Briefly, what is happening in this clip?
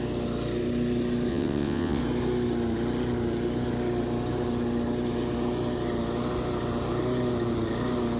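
Homemade push mower with an 8.5 hp Briggs & Stratton pressure-washer engine running steadily while mowing. Its note wavers slightly a few times as it is pushed through the grass.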